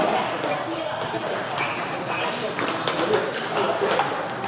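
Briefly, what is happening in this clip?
Table tennis ball clicking repeatedly off the bats and table during rallies, with voices chattering in the background.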